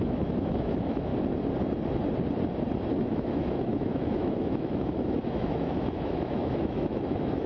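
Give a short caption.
Steady drone of a car cruising at highway speed: engine, tyre and wind noise blended into an even, muffled rumble, with no changes or sudden sounds.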